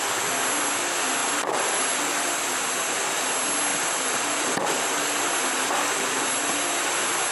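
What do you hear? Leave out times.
Machete blade striking bamboo.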